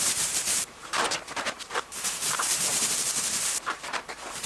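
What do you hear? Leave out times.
Paintbrush swishing in strokes against a wall as white paint is brushed on along the ceiling line, with a few sharp taps or knocks in between.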